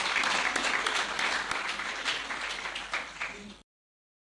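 Audience applauding in a lecture hall, the clapping growing quieter and then cut off abruptly near the end.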